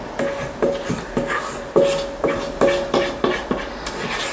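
Silicone spatula scraping batter out of a stainless steel mixing bowl in repeated quick strokes, about two or three a second, the metal bowl giving a short ring with each stroke.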